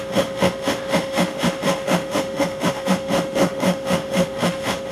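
Dull stainless steel kitchen knife scraping membrane and leftover meat off the flesh side of a fox hide, fleshing it before tanning: fast, even strokes at about five a second.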